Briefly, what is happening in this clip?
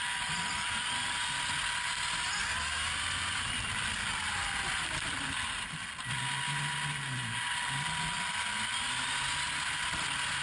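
Vaterra Twin Hammers RC rock racer driving over gravel, heard from a camera riding on the truck. Its electric motor and gears whine, rising and falling in pitch again and again with the throttle, over a steady rumble of tyres and wind.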